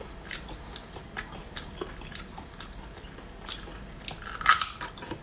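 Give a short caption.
Cooked hermit crab shell and claws cracked and pulled apart by hand, close to the microphone: irregular sharp cracks, snaps and clicks, with some chewing of the meat.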